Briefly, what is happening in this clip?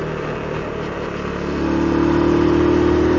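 Small Benelli motorcycle engine pulling uphill under throttle.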